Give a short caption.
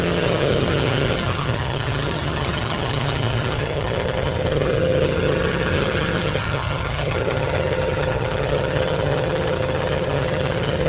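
Enduro motorcycle engines revving hard, the pitch climbing and dropping repeatedly as the throttle is worked.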